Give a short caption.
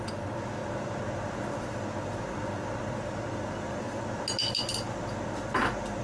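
A spoon clinking and scraping against a ceramic bowl while watermelon cubes and black jelly are stirred together.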